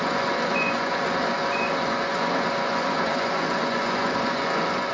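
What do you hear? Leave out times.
Vertical milling machine running steadily as an end mill cuts a keyway slot along a round metal bush, with a steady whine over the cutting noise.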